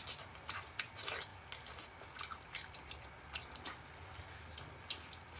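Close-up mouth sounds of a person eating soft braised trotter meat off the bone: irregular wet smacks, sucking and chewing clicks, several a second.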